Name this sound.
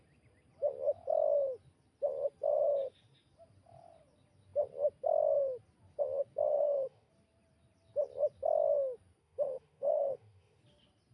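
dove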